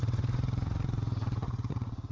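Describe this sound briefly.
Single-cylinder off-road motorcycle engine running.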